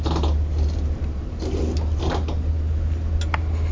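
Several short sliding, scraping sounds and a few light clicks over a steady low hum, as of printed printer parts being handled.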